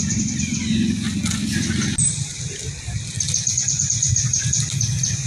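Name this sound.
chirping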